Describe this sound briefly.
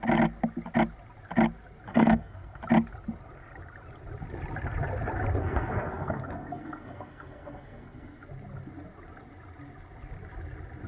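Scuba diver breathing through a regulator underwater.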